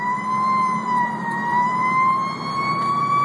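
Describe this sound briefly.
Fire engine siren heard from inside the cab, over the truck's engine running.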